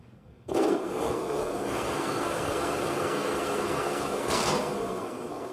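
Electric motors of a FIRST competition robot running with a steady whir. The sound starts suddenly with a loud burst about half a second in, has a second loud burst near the end, and then fades.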